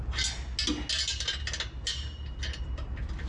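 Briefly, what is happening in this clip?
Hand wrenches clinking and tapping against the bolts and flange of a Mazda Miata's exhaust as it is bolted back up, in irregular runs of sharp metallic clicks. A low steady hum lies underneath.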